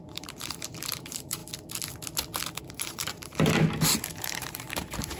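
Foil booster-pack wrappers crinkling and rustling as packs are handled and picked up, with many small crackles throughout and a short louder sound about three and a half seconds in.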